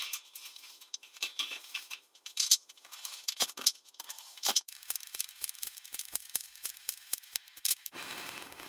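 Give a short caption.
Sped-up metalwork in a workshop: rapid irregular clanks, clinks and scrapes of steel parts being handled.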